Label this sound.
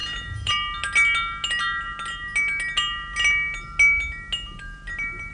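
wind chime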